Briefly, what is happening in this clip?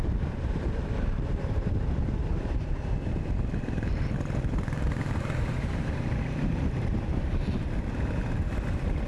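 Kawasaki Versys 650's parallel-twin engine running while riding, its pitch rising and falling a little with the throttle, over steady road noise.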